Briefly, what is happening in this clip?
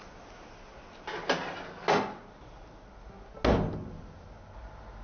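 A baking tray is pushed onto the rack of a countertop oven with a scrape, a clatter and a sharp metal knock.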